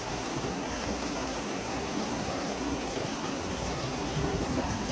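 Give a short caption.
Water rushing steadily in a small, shallow stream channel.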